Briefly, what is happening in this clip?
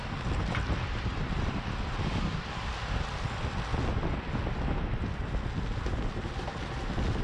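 Loud, steady wind buffeting on the microphone of a camera carried on a racing bicycle at speed.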